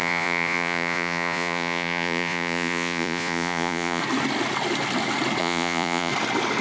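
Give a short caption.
A 75-year-old pressure pump and the small flywheel engine driving it, running steadily with a constant hum.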